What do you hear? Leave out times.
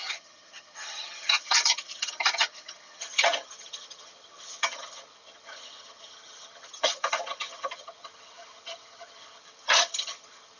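Small metal hand tools being handled and set down on a wooden workbench: irregular sharp clinks and knocks of a metal square and tape measure against the wood, with a faint steady hum underneath.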